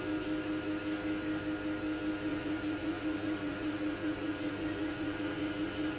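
CNC turning centre running, its spindle turning a steel shaft while a diamond burnishing tool works the outside diameter: a steady machine hum with one strong low tone and a light, regular pulsing.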